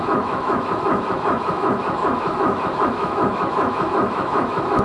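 Starter motor cranking the cold carbureted B23A four-cylinder engine of a 1986 Volvo 245 at -14°C, with an even rhythm of about three compression pulses a second under the starter's whine. The engine does not catch, and the cranking stops with a click near the end.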